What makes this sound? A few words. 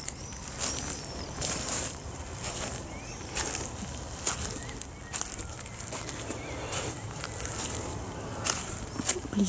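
footsteps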